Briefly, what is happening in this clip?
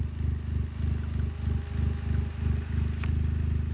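GM Ecotec car engine idling steadily with the hood open, its level and pitch not changing.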